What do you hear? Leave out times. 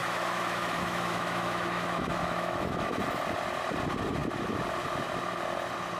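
Kubota M6040SU tractor's diesel engine running steadily under load as it pulls a rotary cultivator through paddy mud.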